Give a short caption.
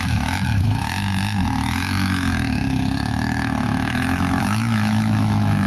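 Quad bike engine revving up and down again and again as it is ridden through deep muddy water.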